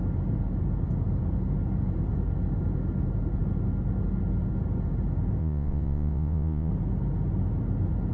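Steady low cabin drone of an Airbus A321 on its approach to landing, heard from a window seat over the wing: engine and airflow noise with a faint steady hum in it.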